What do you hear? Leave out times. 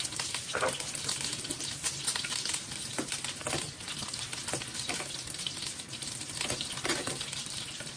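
Water boiling hard in a stainless steel saucepan of okra, a steady bubbling crackle throughout.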